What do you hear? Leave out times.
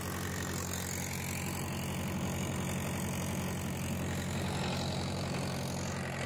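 Tractor diesel engine running steadily under load in low first gear. It drives a PTO implement at 540 economy speed, lowered to full working depth.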